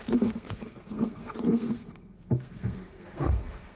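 Knocks and clunks of a campervan's RIB seat bed being unlatched and folded over, with a sharp click about two and a half seconds in and a heavier thump about a second later.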